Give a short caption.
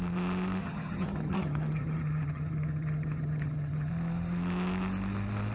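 Race car engine idling steadily.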